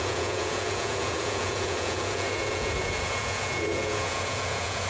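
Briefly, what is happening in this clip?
Experimental ensemble improvisation.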